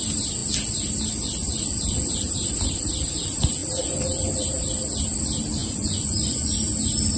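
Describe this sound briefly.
A bird calling from somewhere off in the greenery.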